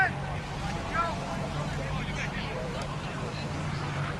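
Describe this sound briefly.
Distant shouts and calls of players across an outdoor football pitch, over a low steady rumble.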